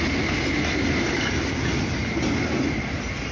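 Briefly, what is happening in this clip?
Rail tank wagons of a fuel train rolling slowly past, a steady low rumble of wheels on track.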